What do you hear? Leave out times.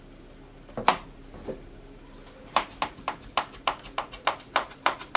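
Kitchen knife cutting through layered baklava dough in an aluminium baking tray, the blade clicking on the tray bottom with each short stroke: a couple of single clicks.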